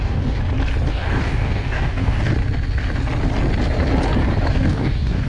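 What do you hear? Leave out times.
Giant Fathom 2 hardtail mountain bike riding a rocky gravel singletrack: tyres crunching over stones.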